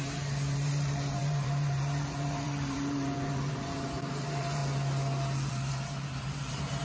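A small aircraft's engines running on the ramp with a loud, steady drone and a hiss above it, as the plane gets ready to leave.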